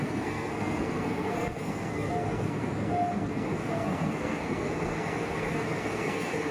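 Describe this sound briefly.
A passenger train running at steady speed, heard from inside a carriage through an open window: the rumble and rattle of the wheels on the rails.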